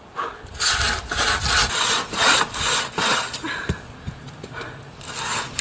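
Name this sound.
bow saw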